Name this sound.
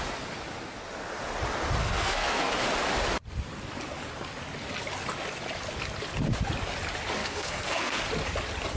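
sea waves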